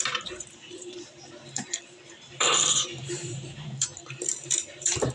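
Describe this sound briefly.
Mouth sounds of a man eating sour calamansi: wet lip smacks and small chewing clicks.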